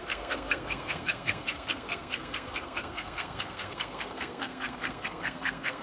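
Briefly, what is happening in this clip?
American Flyer S-gauge Northern steam locomotive running around the track.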